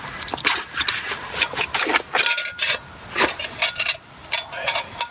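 A metal canteen cup and a canteen being handled: irregular clinks and knocks of metal, with rubbing from the canteen's fabric cover between them and one brief ring from the cup.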